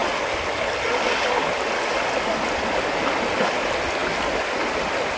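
Shallow, rocky mountain stream running over stones and through small riffles: a steady, even rush of water.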